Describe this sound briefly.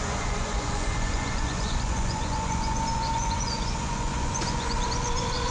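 Class 230 hybrid train running away into the distance: a steady low rumble with a faint whine that rises slowly in pitch.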